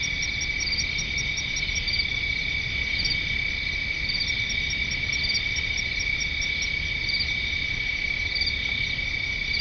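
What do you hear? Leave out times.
Night insect chorus.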